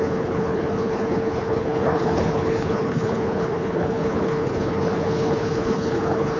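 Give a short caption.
A steady mechanical drone.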